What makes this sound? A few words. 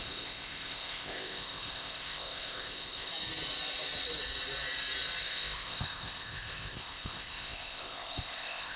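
car door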